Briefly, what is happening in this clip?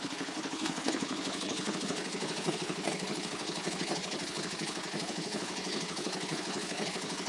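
Motorcycle engine idling steadily, warmed up after a long run.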